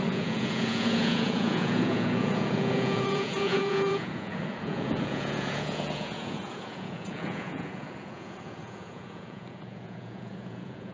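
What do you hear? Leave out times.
A convoy of Scania trucks driving past.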